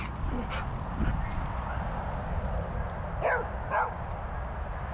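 A dog gives two short barks about three and a half seconds in, half a second apart.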